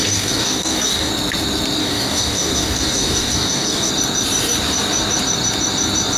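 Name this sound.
cricket, metal casting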